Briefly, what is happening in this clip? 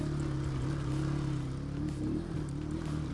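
Motorcycle engine running at a steady note while being ridden along a dry dirt trail; the pitch wavers only slightly, with no big revving.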